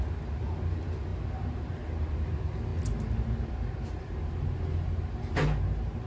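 Steady low background rumble, with a light click about three seconds in and a short sharp sound shortly before the end.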